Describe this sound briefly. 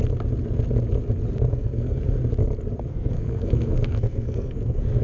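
Mountain bike being ridden: wind on the microphone and the rolling tyres make a steady low rumble, with light clicks and rattles from the bike.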